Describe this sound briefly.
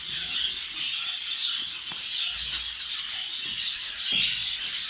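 Many caged budgerigars chattering and chirping at once, a dense, unbroken mass of high chirps.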